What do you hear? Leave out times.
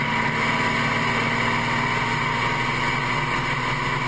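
Helicopter engine running on the ground with the main rotor turning.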